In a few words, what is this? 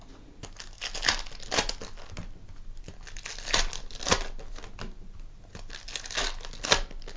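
card pack wrapper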